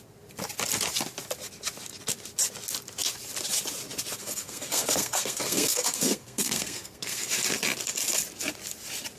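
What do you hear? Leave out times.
Close handling noise: crinkling and rustling with scattered clicks and knocks.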